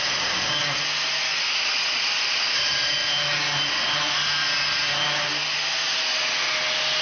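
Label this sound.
angle grinder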